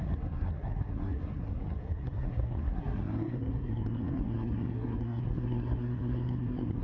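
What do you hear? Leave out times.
Harley-Davidson Sportster 1200 Custom's air-cooled V-twin engine running steadily at cruising speed.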